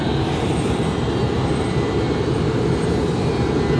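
Siemens Vectron electric locomotive hauling container tank wagons, rolling slowly past: a steady low rumble with faint steady tones above it.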